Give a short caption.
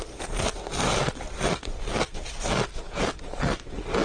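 Close-miked crunching and chewing of shaved ice topped with matcha powder: a dense, continuous run of crisp crunches as mouthfuls of ice are bitten and ground between the teeth.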